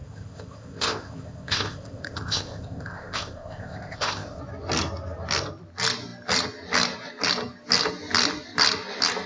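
Ratcheting screwdriver clicking in short bursts, coming faster toward the end to about two a second, as a screw-in snap stud is driven into the soft-top frame's tubing. A low hum runs under the first part.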